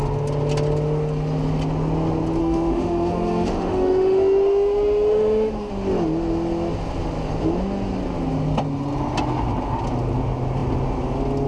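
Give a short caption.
Mazda MX-5's four-cylinder engine heard from inside the open cabin under hard driving. The note holds steady, climbs under acceleration and drops sharply at gear changes.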